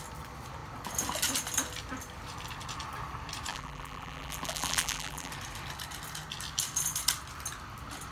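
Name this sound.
duck feeding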